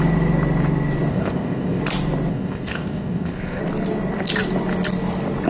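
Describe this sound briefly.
A crunchy sweet being bitten and chewed: about a dozen sharp, crisp crunches and mouth clicks at irregular intervals.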